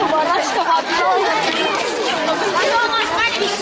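Several boys' voices talking over one another in unclear chatter.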